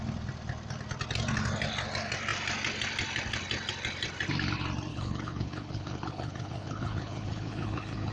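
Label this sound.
lawn mower engine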